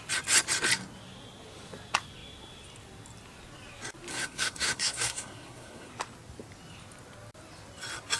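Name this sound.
knife cutting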